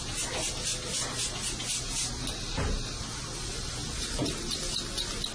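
Dental hand instrument scraping along teeth in quick short strokes, about four a second, as the teeth are cleaned. Two dull thumps come in the middle, the first the loudest, and then the quick strokes start again near the end.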